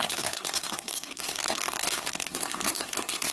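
Foil blind-bag wrapper crinkling and crumpling in the hands close to the microphone: a dense, irregular run of crackles.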